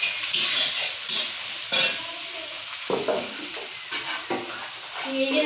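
Metal spatula scraping and knocking around an iron kadai, six or so irregular strokes, while masala sizzles in hot oil.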